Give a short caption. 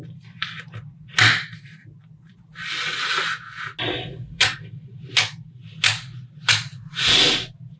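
Small magnetic balls clicking and snapping together as rows are pressed into place on a block built from them: sharp single clicks at irregular intervals, with a few longer rattling clatters, over a steady low hum.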